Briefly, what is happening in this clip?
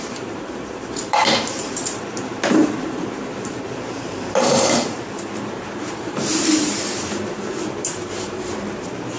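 Stainless-steel mixer-grinder jar and a spoon clattering and scraping as thick ground leaf paste is emptied into a bowl.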